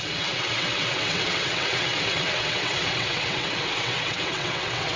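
Besan batter sizzling steadily in oil on a hot tawa while it is spread out with a steel spoon.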